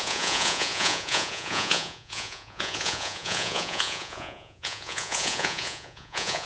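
Clear plastic bag crinkling and rustling as a bundle of wiring harness cables and connectors is stuffed back into it, handled in spells with three short pauses.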